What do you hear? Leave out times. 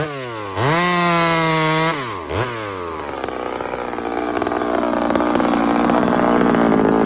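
Homelite two-stroke chainsaw revved hard in several bursts, its pitch falling back between them.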